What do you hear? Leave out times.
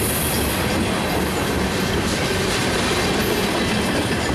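Freight train tank cars rolling past close by at steady speed: continuous rumble and rattle of steel wheels on rail, with clickety-clack from the trucks and a thin steady squeal above it.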